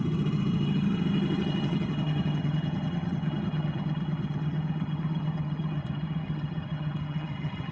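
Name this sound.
motorcycle engine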